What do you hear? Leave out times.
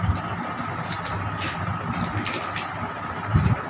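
People eating pani puri fast from steel bowls: scattered short crisp clicks and clinks of the puri shells and steel dishes, over a steady faint hum.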